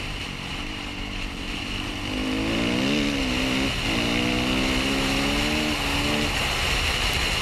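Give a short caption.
Dirt bike engine heard close up from a helmet-mounted camera while riding.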